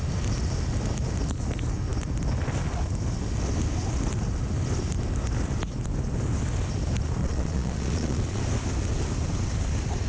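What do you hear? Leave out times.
Wind rushing over the microphone of a moving motorcycle: a steady, heavy low rumble, with the motorcycle's running and road noise underneath.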